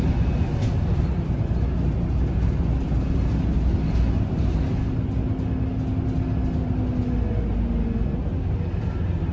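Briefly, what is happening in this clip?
Scania L94UB city bus under way, heard from inside the passenger cabin: its nine-litre five-cylinder diesel engine running steadily under the floor, with tyre and road noise.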